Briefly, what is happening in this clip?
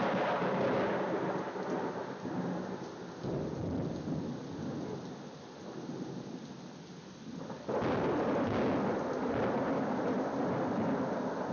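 Close thunder.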